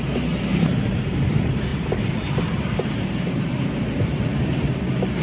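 Steady low rumble and hum of a moving vehicle in city traffic, engine and road noise running evenly.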